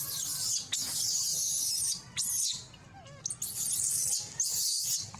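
Baby macaque screaming in a series of high-pitched cries, several of them over a second long, with short breaks between.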